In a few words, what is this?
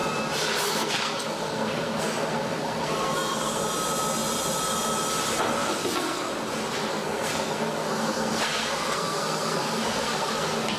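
forging press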